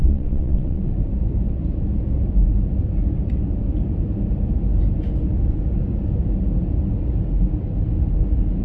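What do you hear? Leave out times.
Steady cabin rumble of an Airbus A320 in flight, heard from a window seat beside its CFM56-5B engine, a mix of engine noise and airflow.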